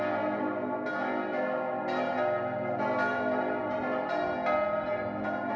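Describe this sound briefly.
The full peal (plenum) of a church's tower bells, most of them cast by Johann Hahn of Landshut, with the largest tuned to A-flat.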